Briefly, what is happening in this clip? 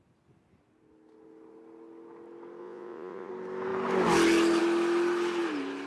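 McLaren MP4-12C's twin-turbo V8 with an Fi Exhaust catless pipe and valved cat-back, valves closed, driving past at speed.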